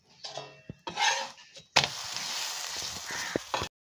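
Stuffed aloo paratha sizzling in oil on a hot tawa as a spatula presses it, after a few light clinks of spoon or spatula on the pan. The sizzle starts suddenly about halfway through and cuts off just before the end.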